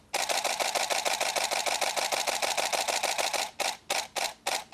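Canon 5D Mark IV DSLR shutter and mirror firing in a rapid continuous burst of evenly spaced clicks. Near the end the shots come slower and further apart: the RAW buffer has filled.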